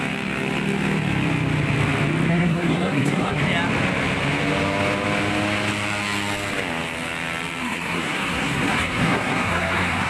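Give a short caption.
Road traffic running past, mostly motorcycle and car engines, their pitch rising and falling as they speed up and pass.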